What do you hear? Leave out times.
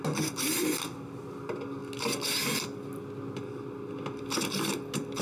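Cordless screwdriver running in short bursts, about ten of them, backing the quarter-inch/Phillips screws out of a refrigerator's sheet-metal rear panel.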